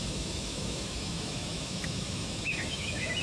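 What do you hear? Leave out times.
Outdoor ambience: a steady background hiss.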